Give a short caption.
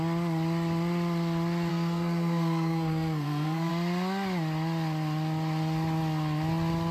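Troy-Bilt TB4218 42cc two-stroke chainsaw revving up and held at high throttle while cutting oak.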